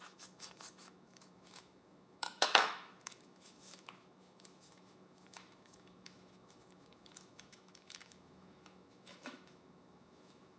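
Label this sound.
plastic packet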